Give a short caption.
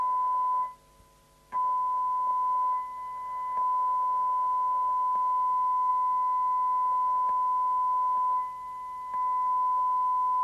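Steady 1 kHz test tone from the Murphy CBH1500 CB base station's speaker: the receiver is demodulating a 1 kHz-modulated test signal from a signal generator during receiver alignment.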